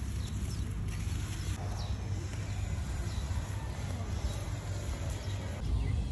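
Outdoor rural ambience: a steady high insect hiss with a few faint chirps, over a low rumble.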